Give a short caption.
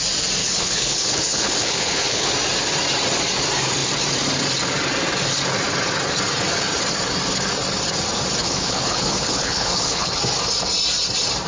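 Automatic car wash heard from inside the car: the wash machinery runs with a low hum as the brushes pass.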